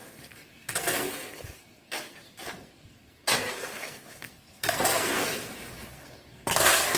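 Steel shovel scraping through and turning wet concrete mix on a tiled floor: about seven rough, uneven strokes, one every second or so.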